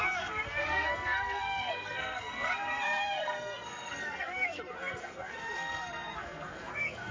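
A tightly packed crowd of fans, many of them kids, calling out over one another at close range, many voices rising and falling at once over the arena's background rumble.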